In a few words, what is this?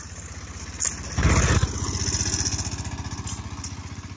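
motorcycle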